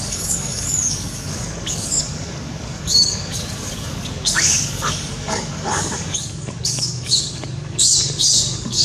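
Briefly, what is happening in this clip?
A baby long-tailed macaque crying in a string of short, high-pitched squeals.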